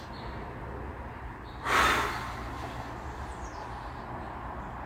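A woman breathing out slowly through pursed lips in an 8-8 paced breathing exercise. The breath starts with a louder puff about two seconds in and trails off into a soft, steady exhale.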